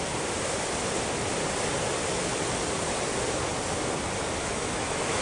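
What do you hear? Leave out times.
Steady rush of ocean surf on a rocky shore, a constant even wash of noise with no single wave standing out.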